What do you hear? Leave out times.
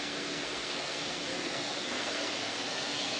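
Steady mechanical hum over an even rushing hiss, unchanging throughout.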